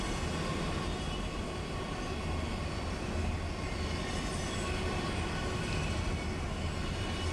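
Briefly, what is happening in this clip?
Double-stack intermodal container cars of a freight train rolling past at speed: a steady, loud noise of steel wheels running on the rails.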